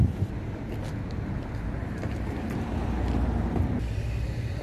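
Low steady rumble of street traffic, swelling slightly past the middle, with one brief thump just after the start.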